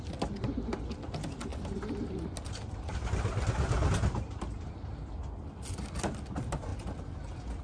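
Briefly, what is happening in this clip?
American Show Racer pigeon cooing now and then.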